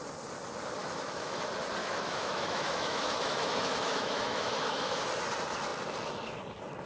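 Funke silver ground fountain firework hissing steadily as it sprays sparks. The hiss swells to its loudest midway, then dies away as the fountain burns out near the end.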